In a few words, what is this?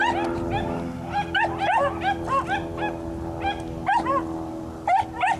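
dog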